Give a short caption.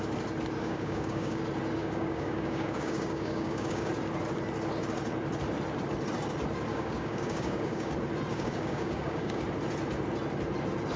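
Inside a moving diesel route bus: steady engine and road noise with a constant whine running over it.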